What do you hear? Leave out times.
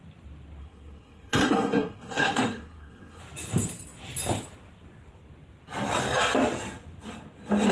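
Chopsticks clinking and scraping against a metal saucepan as fried instant noodles are stirred and scooped out.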